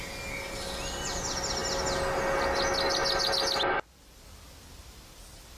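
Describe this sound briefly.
Birds chirping in quick repeated notes and short falling sweeps over a steady outdoor hiss.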